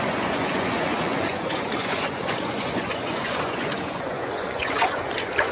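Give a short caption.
River water rushing steadily past a wading angler.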